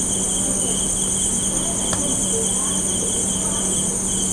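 Steady high-pitched, insect-like chirring over a low steady hum, with one faint click about two seconds in.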